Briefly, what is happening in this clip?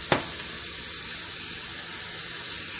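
Chicken pieces sizzling steadily in a stainless steel pan.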